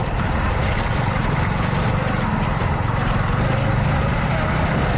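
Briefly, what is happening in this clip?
Yamaha MT-15's single-cylinder engine through its stock exhaust, running under way.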